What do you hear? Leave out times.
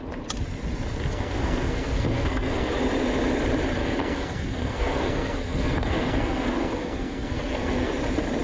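Mountain bike riding down a gravel flow trail: a steady rumble of knobbly tyres rolling over loose gravel, mixed with wind rushing over the microphone.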